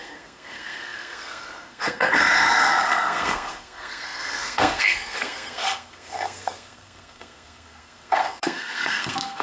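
Heavy breathing and handling noises as a new porcelain toilet bowl is lifted and set in place. The loudest, a long breathy rush, comes about two seconds in, with shorter bursts around five seconds and near the end.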